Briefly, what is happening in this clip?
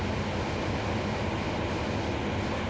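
Interior sound of a 2011 NABI 416.15 transit bus under way: its Cummins ISL9 diesel engine and ZF Ecolife automatic transmission running with a steady low drone.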